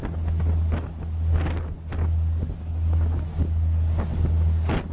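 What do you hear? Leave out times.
River cruise boat's engine running with a steady low drone, its wake churning behind, and wind buffeting the microphone in gusts.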